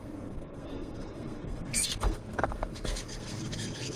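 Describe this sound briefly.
Steady low hum of a bass boat's electric trolling motor.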